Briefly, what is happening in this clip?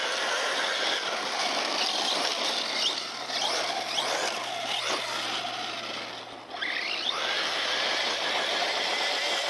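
Brushless electric motor of a Traxxas RC truck whining, rising and falling in pitch as the throttle is worked, over tyres scrabbling and sliding on loose desert dirt.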